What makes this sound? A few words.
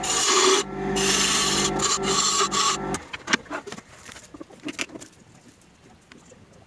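wood lathe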